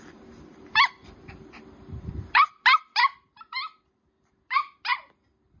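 Puppy barking in short, high-pitched yaps, about seven in all, one early and the rest in a quick string through the second half. Low rubbing noise runs under the first half and stops just before the string of barks.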